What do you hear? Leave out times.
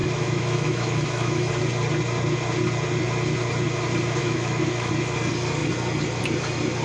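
Kenmore top-loading washing machine running: a steady motor hum with a fine pulsing texture.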